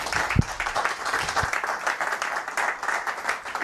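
Audience applauding, many people clapping at once; it starts suddenly and keeps up steadily.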